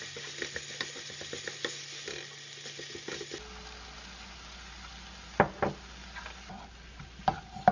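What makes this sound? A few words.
frying pan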